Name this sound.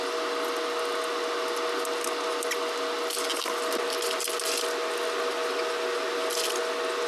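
ceiling fan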